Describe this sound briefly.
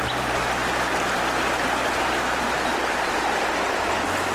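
Shallow river water running and rippling over stones in a steady rush, with a few short high chirps now and then.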